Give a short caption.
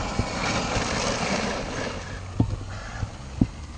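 Wind rumbling on the camera microphone with scattered knocks.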